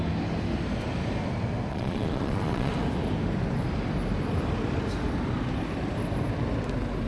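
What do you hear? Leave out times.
Road traffic with heavy lorries and cars passing.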